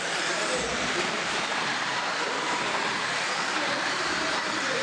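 A pack of electric modified-class 1/10-scale RC buggies running at racing speed on a dirt track, a steady dense mix of motor whine and tyre noise.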